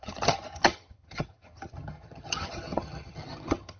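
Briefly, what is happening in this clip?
Cardboard trading-card blaster box being torn open by hand.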